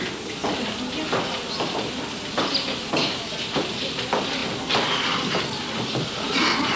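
Classroom hubbub: many children's and adults' voices talking at once, with irregular knocks and rustles, recorded on an old camcorder.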